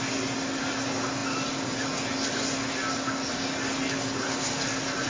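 A steady hum on one pitch over an even hiss: background machine or room noise, with nothing else standing out.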